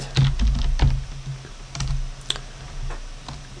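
Typing on a computer keyboard: a run of irregular key clicks as code is entered.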